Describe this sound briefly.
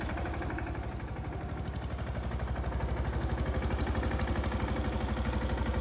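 Mahindra Yuvraj 215 tractor's single-cylinder diesel engine running with a rapid, even knocking beat.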